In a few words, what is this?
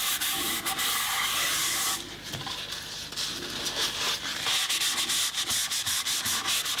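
cloth rubbing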